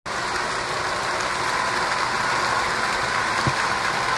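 HO scale model train running on its track: a steady whirring of the small motor and wheels on the rails, with a faint steady whine, starting abruptly just after the beginning.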